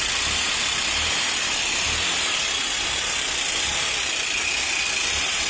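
Hero CBZ Xtreme's single-cylinder air-cooled engine idling with a metallic 'tang tang tang' knock from the top end, low thumps recurring about once a second. The mechanic puts it down to a piston about 90% seized and seized rockers and valves, after the engine was run without oil.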